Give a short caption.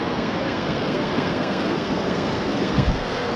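Whitewater river rapids rushing around a kayak, with wind on the microphone and a couple of brief low thumps.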